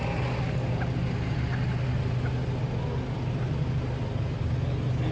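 Steady low drone of an engine running, with a few faint clicks.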